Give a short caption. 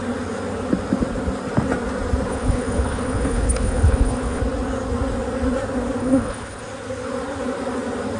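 A cluster of honey bees buzzing in a steady, even hum, with a few faint knocks.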